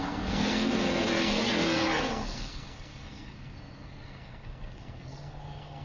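Formula Offroad buggy's engine revving hard as its paddle tyres spin and spray loose gravel, loudest about one and a half seconds in. The revs then drop to a lower, steady running note.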